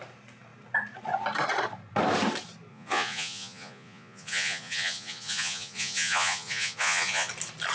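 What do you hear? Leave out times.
Baseball card packaging being opened by hand: a Bowman blaster box's cardboard and its pack wrappers crinkling and tearing in repeated bursts.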